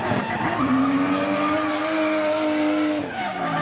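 Drift car's engine held high in the revs while the rear tyres spin and squeal through a slide. The engine note falls sharply about three seconds in.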